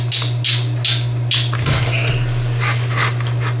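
Computer mouse clicking: a string of irregular sharp clicks, most of them in the first two seconds, over a steady low electrical hum.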